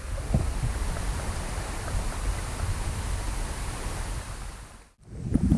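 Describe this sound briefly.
Muffled, rumbling water sloshing and rushing around a camera held under the surface beside a moving kayak, with scattered knocks and clicks.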